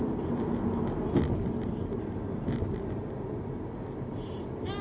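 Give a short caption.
Steady road and engine rumble of a car driving at around 70 km/h, heard from inside the car.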